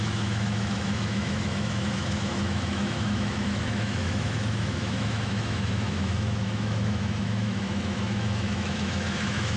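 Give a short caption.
Freight train rolling past: a string of loaded coal hopper cars running by on the rails over a steady low diesel-locomotive drone.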